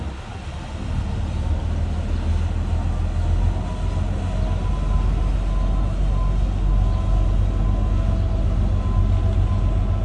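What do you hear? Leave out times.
Jet Express catamaran ferry's engines running with a deep, steady rumble as the boat comes in close to the dock.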